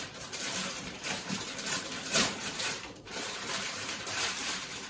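Plastic wrapping rustling and crinkling as a mixer grinder's motor unit is worked out of its bag, with a sharper crackle about two and a half seconds in.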